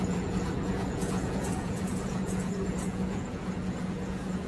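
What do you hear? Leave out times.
Corrugated-board inline flexo printer slotter die-cutter and folder-gluer running at production speed: a steady loud machine drone with a strong low hum, and quick irregular clicking over it.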